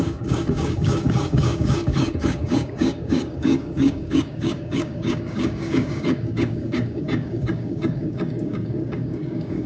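Tensioning mechanism of a grip-strength testing rig being cranked, loading a heavy hand gripper's spring through a cable: a steady rasping with regular clicks, about four or five a second, that slow a little toward the end.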